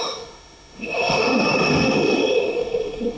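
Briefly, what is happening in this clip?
A woman's breathing close to the microphone.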